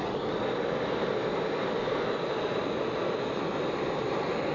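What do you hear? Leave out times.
Handheld gas torch burning steadily, its flame heating thin steel rose leaves before they are bent.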